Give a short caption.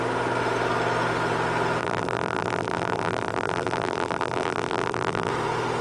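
Heavy diesel earth-moving machinery, a tracked excavator and a bulldozer, running steadily, the engine note dropping and rising in steps as the machines take load.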